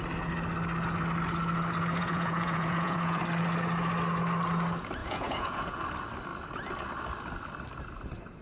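Electric anchor windlass humming steadily as it pays out the anchor chain, then stopping abruptly about four and a half seconds in. A steady rushing noise carries on underneath.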